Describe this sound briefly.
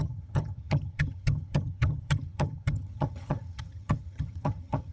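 Large kitchen knife chopping raw meat on a thick wooden cutting board, mincing it by hand.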